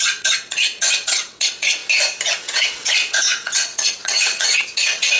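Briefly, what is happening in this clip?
Metal spoon scraping thick hummus out of a mixing bowl into a serving bowl.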